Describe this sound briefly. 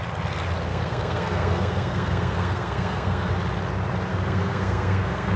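Four Pratt & Whitney R-1830 radial engines of a Consolidated B-24 Liberator, running low at taxi power.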